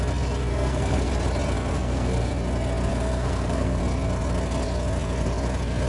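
Vehicle engine running at a steady, low hum while driving over a grass paddock, with a constant rumble of the ride underneath.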